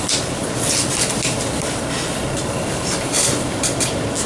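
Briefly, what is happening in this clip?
Steady room hum in a quiet classroom, with half a dozen short clicks and rustles scattered through it from pencils and paper as students write.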